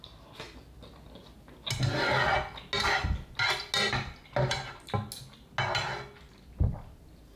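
Wooden chopsticks and a wooden ladle knocking and scraping against a metal pot while stirring and fishing for noodles in soup. The clatter starts about two seconds in, as a string of short knocks and scrapes.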